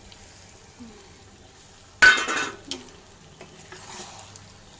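A spatula stirring chilli chicken in a hot frying pan. About two seconds in there is a sudden loud burst of noise from the pan, with a ringing edge, which fades over about half a second.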